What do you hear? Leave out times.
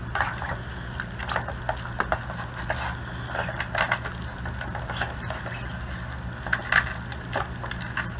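Irregular light clicks and knocks from the hard plastic layers of an Outward Hound Lickin' Layers puzzle toy as a dog noses at it, hunting out treats, with a few sharper knocks among them.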